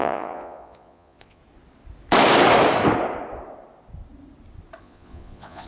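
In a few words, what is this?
rifle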